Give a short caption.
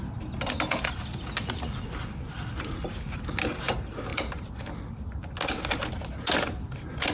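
Irregular light clicks and taps of metal and plastic parts as a carburetor, its gaskets and a plastic housing are worked onto the intake mounting studs of a Honda GCV160 lawnmower engine.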